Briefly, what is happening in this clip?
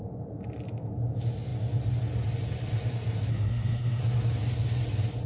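Airbrush spraying in several short passes, a hiss that starts and stops, over a steady hum from the spray booth.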